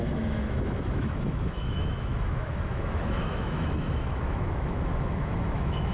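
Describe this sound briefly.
Motorcycle engine running under way, with wind and road noise.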